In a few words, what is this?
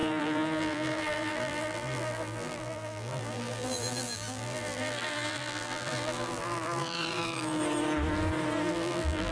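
flying insect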